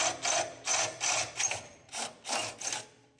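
Cordless drill working at a hole in a bracket, in a run of about ten rhythmic grinding strokes, roughly three a second, that stops a little after two and a half seconds in.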